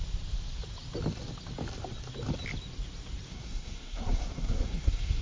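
Wind rumbling on the microphone, with a few scattered soft knocks.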